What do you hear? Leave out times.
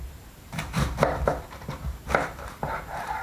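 Large kitchen knife chopping a fresh white cabbage on a wooden cutting board: bursts of quick chops, the blade crunching through the leaves and knocking the board, with short pauses between the bursts.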